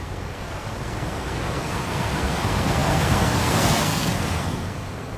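Ocean surf on a sandy beach: a wave breaks and washes up the shore, its hiss swelling to a peak about three and a half seconds in and then fading.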